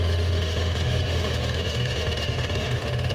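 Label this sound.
diesel engine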